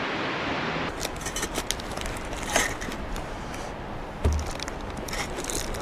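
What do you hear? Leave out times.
Steady wind noise on the microphone.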